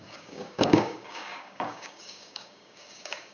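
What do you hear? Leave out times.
Handling noises as an aluminium laptop is picked up from a table and turned over: a series of short rustles and scrapes.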